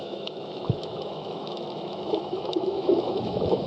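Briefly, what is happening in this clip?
Muffled underwater churning and rushing of water, heard from a camera held below the surface while a snorkeler kicks with fins.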